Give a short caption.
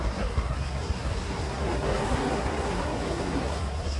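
Wind rumbling on the microphone over a steady wash of sea noise from surf on the rocky shore.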